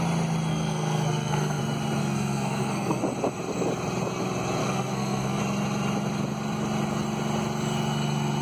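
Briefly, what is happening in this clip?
Kenworth T800 tractor-trailer's Cummins ISX diesel running steadily on engine brake on a downhill grade, its note slowly sinking.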